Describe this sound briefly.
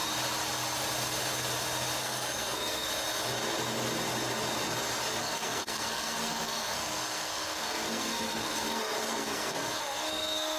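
Cordless drill spinning a wire brush against rusty painted metal, scrubbing off surface rust.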